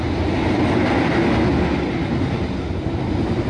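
Carriages of the Mutiara Selatan passenger train rushing past a train window, heard from inside the other train: a steady rumble and rush that swells about halfway through.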